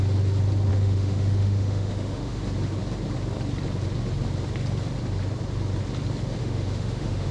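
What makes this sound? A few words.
engine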